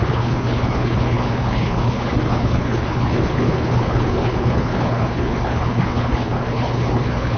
Ln., Sec., Zhongyang N. Rd., Beitou Dist - Late at night
Late at night, Mew, Household washing machine next door sound, Traffic Sound, Zoom H6 M/S